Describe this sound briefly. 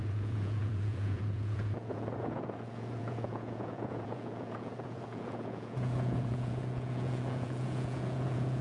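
A rigid inflatable boat's motor running under way, with water and wind rushing past.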